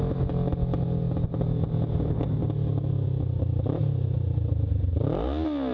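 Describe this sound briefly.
Motorcycle engines heard from the rider's on-bike camera, running steadily.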